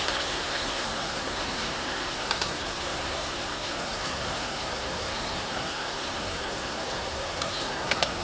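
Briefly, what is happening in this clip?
Boiled red amaranth leaves sizzling as they fry in hot oil with sliced garlic and dried red chillies in a non-stick wok, stirred with a spatula.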